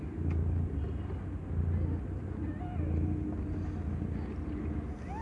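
Mother cat purring, a steady low rumble that swells and fades about once a second with her breathing. A short squeak comes about five seconds in.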